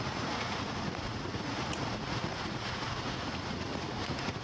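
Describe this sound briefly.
Wind rushing over the microphone of a moving motorbike, over steady engine and road noise.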